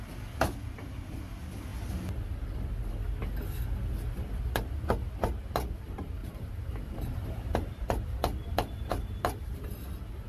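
Cleaver chopping meat on a wooden chopping block: sharp knocks, a few single ones and then quick runs of chops with short pauses between, over a steady low rumble.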